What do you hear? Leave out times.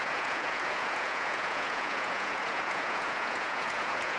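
A crowd applauding, a steady, dense clapping without a break.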